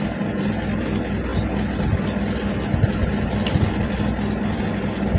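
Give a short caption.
Steady low mechanical hum.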